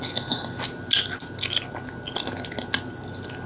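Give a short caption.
Bubble gum being chewed with the mouth close to the microphone: irregular wet smacks and clicks.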